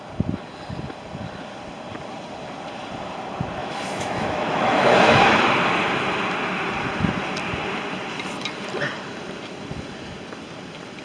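A Land Rover Defender driving past. Its engine and tyre noise build to a peak about four and a half seconds in, then fade over the next few seconds as it pulls away.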